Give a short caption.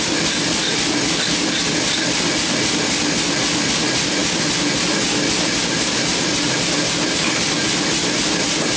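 Steady roar of a gas forge burner.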